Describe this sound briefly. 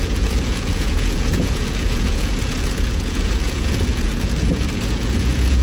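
Rain hitting a moving car, over the steady low rumble of the car and its tyres on the wet road.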